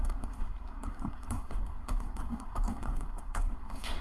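Computer keyboard being typed on, a quick irregular run of key clicks as a word is entered.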